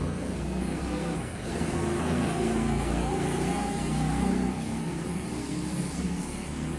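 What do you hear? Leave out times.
Road traffic: a motor vehicle passing.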